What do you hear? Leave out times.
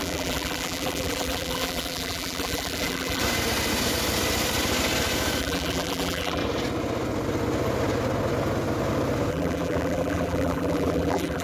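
Homemade engine-driven circular sawmill running, its large blade ripping a log into planks: a steady engine drone under the noise of the blade cutting through wood. The cutting noise breaks off and returns abruptly several times.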